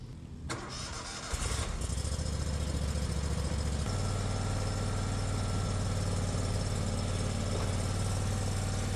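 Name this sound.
lawn mower engine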